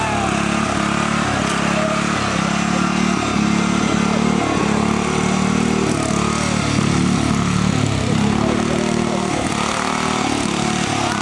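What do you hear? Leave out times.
Red riding lawn tractor's engine running hard while the tractor is driven through a hay-bale course, its pitch dipping and rising again and again.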